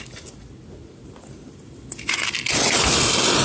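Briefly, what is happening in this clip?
A matchbox and sticks being handled, with clicks and crinkly rustling.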